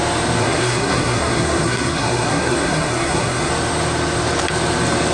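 Steady machine hum of a home-built computer water chiller running on an old beer cooler compressor, with fan whir over it. A faint click comes about one and a half seconds in and another near the end.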